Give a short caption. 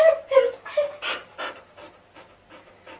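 An Akita Inu panting.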